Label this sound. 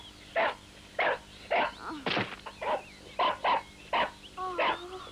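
dog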